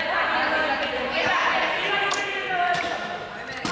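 Many voices of a group talking at once, indistinct and echoing in a large sports hall, with two sharp knocks, one a little past the middle and one just before the end.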